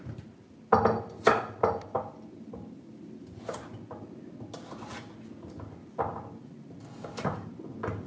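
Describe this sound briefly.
Kitchen knife chopping vegetables on a wooden cutting board.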